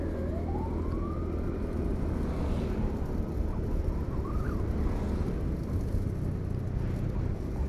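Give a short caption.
Steady wind and road rumble of a motorcycle ride.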